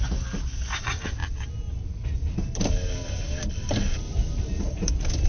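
Intermodal freight train cars rolling past with a steady low rumble, wheels clicking and knocking over rail joints, and a short squeal about two and a half seconds in. Heard muffled from inside a car.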